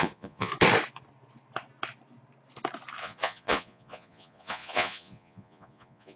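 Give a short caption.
Hockey card packs being handled and a wrapped pack worked open by hand.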